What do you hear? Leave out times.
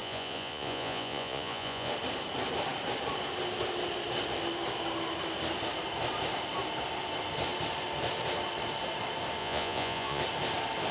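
Shinkansen bullet train running along the station platform, a continuous loud rumble with a steady high-pitched whine held over it.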